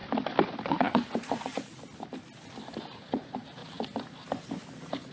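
Hooves of laden pack animals walking on hard ground, a quick irregular clip-clop. About a second in it thins to fainter, scattered knocks.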